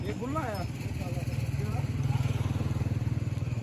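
An engine running steadily nearby with an even low throb, a little louder in the second half, under brief background voices.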